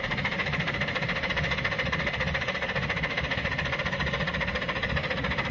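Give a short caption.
Oil-fired 9-inch-gauge live steam locomotive running under way with its train.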